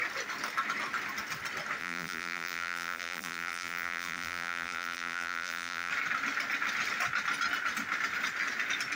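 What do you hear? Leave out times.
Battery-powered Plarail toy train running on plastic track: a faint, steady whir from its small motor with fine clicking and rattling from the wheels and wagons.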